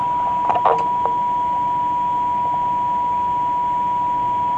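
Steady 1 kHz test tone from a signal generator, heard over faint hiss through a CB radio receiver that is being tuned on a weak signal. A few small handling clicks about a second in.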